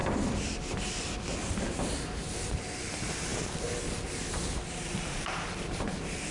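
A handheld eraser rubbing across a whiteboard in repeated strokes, wiping it clean.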